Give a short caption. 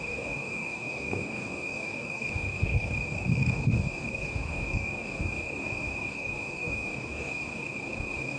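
Crickets trilling in one steady high tone.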